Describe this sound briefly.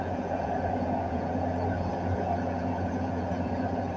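Komatsu hydraulic excavator's diesel engine running steadily, heard from inside the operator's cab.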